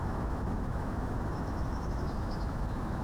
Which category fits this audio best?
Soundscapes > Nature